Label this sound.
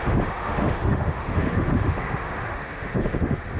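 passenger train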